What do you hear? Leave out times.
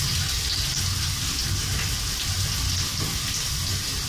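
Okra (ladies' finger) frying in hot oil in a small pan, a steady sizzle with scattered crackles and pops.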